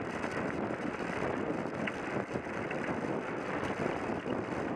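Bicycle tyres rolling over a gravel path, with wind on the microphone: a steady rushing noise with a faint click about two seconds in.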